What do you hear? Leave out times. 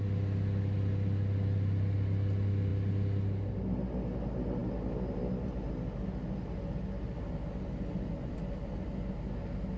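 Turboprop engine and propeller of a small twin-turboprop plane (Embraer Bandeirante), heard from the cabin beside the wing: a steady low, pitched drone.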